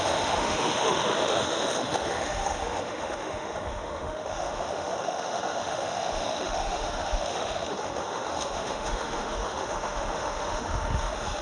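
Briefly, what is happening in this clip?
Small RC crawler truck driving over rocky dirt: its electric motor and drivetrain running steadily, with the tyres rolling and rattling over gravel and a few light knocks.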